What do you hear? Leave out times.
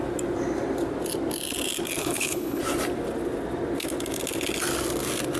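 Utility knife scoring a thin wood veneer sheet along a cabinet's edge, in several runs of short scratchy strokes, over a steady low hum.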